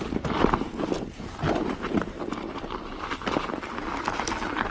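Mountain bike on a snowy trail: irregular crunching, clicking and rattling over a steady rush of noise.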